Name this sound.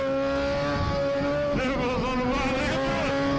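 motorcycle engine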